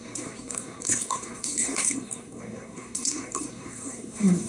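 Cooking oil being poured into a pot of chicken pieces in water and spices, with a few sharp clinks of kitchenware.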